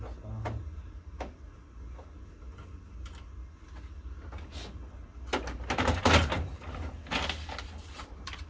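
Plastic parts of an opened HP laser printer clicking and scraping as a unit is worked loose and pulled out by hand. Scattered single clicks come first; about two-thirds of the way through there is a louder stretch of rattling and sliding.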